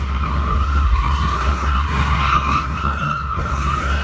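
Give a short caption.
Car tires squealing without a break as a car spins donuts on the pavement, the squeal's pitch wavering up and down, over the low rumble of its engine.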